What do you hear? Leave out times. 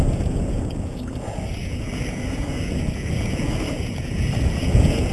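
Mountain bike descending fast on a dirt trail: wind buffeting the helmet camera's microphone over the rumble of the tyres rolling on dirt, with uneven gusts in loudness.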